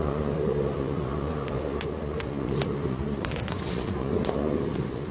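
Low, uneven outdoor rumble, with a few faint clicks in the middle.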